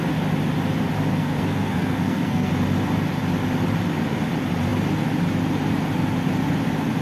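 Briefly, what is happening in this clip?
JCB backhoe loader's diesel engine running steadily while it works, with a few faint knocks.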